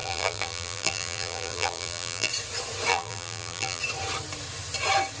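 Metal spoon stirring a moist mix of boiled chickpeas, chopped onion and tomato in an aluminium pressure cooker, scraping through the food and clinking against the pot's side again and again.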